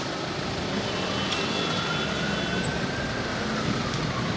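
A police siren in a slow wail: its pitch falls, climbs for about two seconds, then falls again, over a steady hiss of street traffic. A sharp click sounds right at the start.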